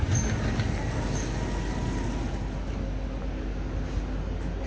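Berlin U-Bahn train standing at the platform with its doors open, its equipment humming steadily under a low, uneven rumble of wind on the microphone, with a few faint clicks.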